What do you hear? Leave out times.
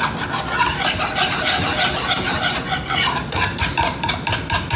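Metal balloon whisk stirring a thick cream in a metal saucepan, its wires scraping and clinking against the pan in quick, rhythmic strokes.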